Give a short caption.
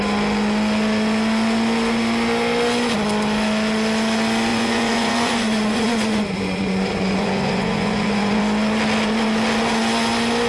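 Onboard engine sound of a Formula Renault 2.0 single-seater, a 2.0-litre four-cylinder, running hard at a steady high pitch.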